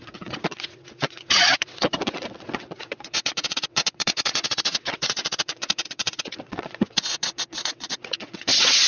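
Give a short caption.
MIG welder crackling in short stitch-weld runs on the sheet-steel floor-pan seam of a mini truck, with brief pauses between runs.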